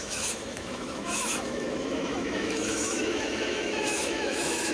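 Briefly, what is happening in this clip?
Radio-controlled scale crawler's electric motor and gear drive whining as it crawls.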